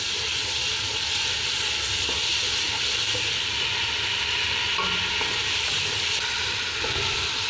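Ground ginger-garlic paste sizzling in hot oil in a large aluminium pot as it is stirred with a wooden spatula. The sizzle starts suddenly and stays steady, with one sharp knock about four and a half seconds in.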